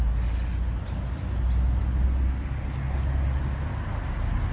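Steady low rumble of road traffic crossing the highway bridges overhead.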